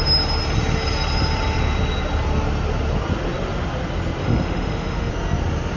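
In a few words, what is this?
bus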